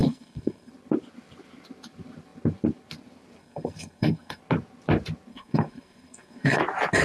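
Scattered soft thumps and light scuffs of kittens' paws scampering on a blanket-covered floor, with a short burst of scratchy rustling near the end.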